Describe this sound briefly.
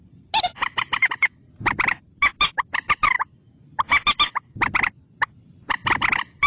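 Recorded lure call of mandar rails, adults and chicks together.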